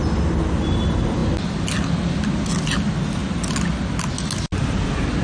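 A spoon stirring and scooping wet chili-garlic sauce in a stone mortar. It makes a few light scrapes and clicks against the stone, with a sharper scrape near the end, over a steady low background rumble.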